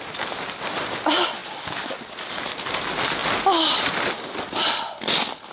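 Tent fabric rustling and crumpling as it is bunched up while a pole is forced through its sleeve, with two short strained sighs or groans of effort, the louder one about three and a half seconds in. A few footsteps crunch on gravel near the end.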